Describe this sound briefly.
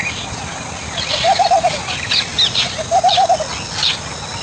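Birds calling.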